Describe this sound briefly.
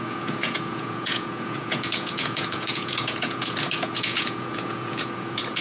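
Typing on a computer keyboard: quick runs of keystrokes broken by short pauses, over a faint steady electrical hum.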